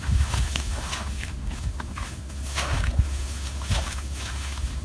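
Hands splashing and sloshing in shallow muddy water while groping by hand for catfish. Irregular short splashes come through, mixed with rustling of wet rice stalks.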